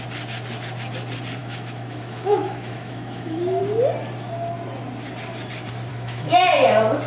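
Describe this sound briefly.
Cloth rubbing over an inked plexiglass drypoint plate, wiping back the surface ink, as faint repeated strokes over a steady low hum.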